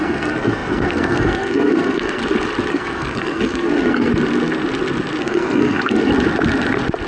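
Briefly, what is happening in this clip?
Underwater sound picked up by a camera filming below the surface: a muffled, continuous sloshing and rumbling of moving water, with many scattered short clicks and taps.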